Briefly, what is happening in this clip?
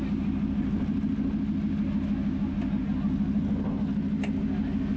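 A truck engine running steadily at a constant speed, a deep, even drone that holds one pitch throughout.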